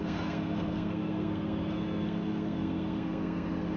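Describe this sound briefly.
Stihl MS 462 chainsaw cutting a felled log.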